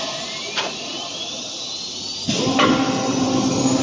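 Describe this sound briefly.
Acctek 1325 ATC CNC router changing tools: the machine hums steadily, broken by several sharp mechanical clicks and knocks.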